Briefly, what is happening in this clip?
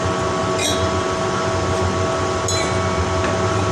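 Bent steel-strip pieces of a hexagonal paving-block mould clinking and knocking as they are handled and fitted together on a worktable.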